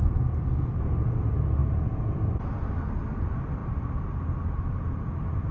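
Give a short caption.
Wind buffeting the microphone in a steady low rumble.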